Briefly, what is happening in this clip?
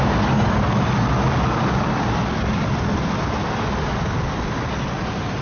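Fire engine's Federal Q2B mechanical siren winding up and coasting back down again and again.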